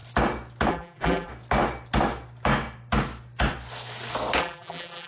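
Cone of piloncillo (Mexican raw cane sugar) being pounded to break it into pieces: sharp, evenly spaced blows about two a second, nine of them, stopping about three and a half seconds in, followed by a few softer knocks.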